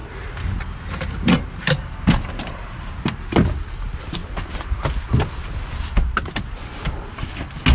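Scattered knocks, clunks and rustling from a person climbing through the cabin of a 2021 Chevrolet Tahoe into the rear seats, with camera-handling rumble. The loudest thump is about seven and a half seconds in, followed by a quick cluster of knocks near the end.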